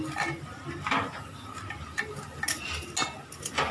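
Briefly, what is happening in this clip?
Peeled garlic cloves being dropped by hand into a stainless steel bowl: scattered light taps and clicks, about half a dozen, at uneven intervals.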